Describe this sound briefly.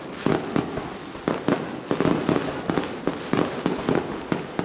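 Aerial fireworks in a rapid-fire barrage.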